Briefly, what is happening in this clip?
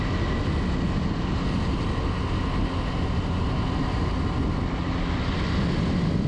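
Honda Twister 250 motorcycle's single-cylinder four-stroke engine running steadily while riding along, mixed with wind rushing over the microphone.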